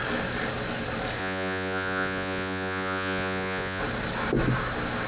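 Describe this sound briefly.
A man sniffing at a glass of dark beer: faint short sniffs over a steady background hiss with a low hum.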